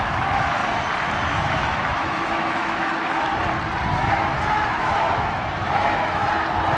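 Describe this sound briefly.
A huge open-air crowd applauding and cheering, a steady wash of clapping and voices.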